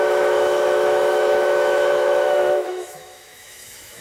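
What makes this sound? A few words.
steam locomotive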